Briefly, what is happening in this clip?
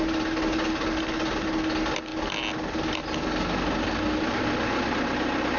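Heavy diesel engine idling steadily, while shovels and rakes scrape over loose asphalt.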